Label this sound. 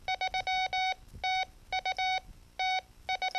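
Morse code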